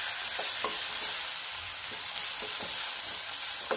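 Sliced carrot and capsicum frying faintly in oil in a nonstick pan while a spatula stirs them, with light, irregular scrapes of the spatula every half second or so over a steady sizzle.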